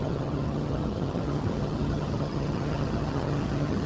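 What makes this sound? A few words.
ocean waves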